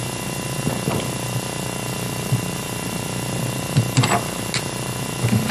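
Steady low room hum in a meeting room, with a few light knocks and clicks. The loudest knocks come in a cluster about three and a half seconds in, with more near the end.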